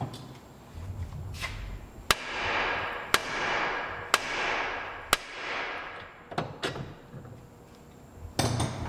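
Four sharp hammer blows on steel, about a second apart, each ringing briefly, then a few lighter knocks and a clatter as the outer tie rod end is knocked loose from the steering knuckle.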